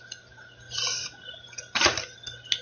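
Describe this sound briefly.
A sheet of white paper being folded and creased by hand: faint crinkles and taps.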